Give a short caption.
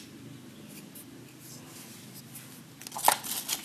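A thin metal drill bit scraping and rasping against the split tip of a wooden stick, cutting out its slot.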